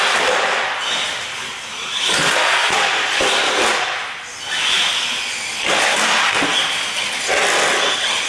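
Radio-controlled monster truck driving on a concrete floor: its drivetrain and big tyres surge and ease several times as the throttle is worked, with a few sharp knocks from the truck landing or bumping.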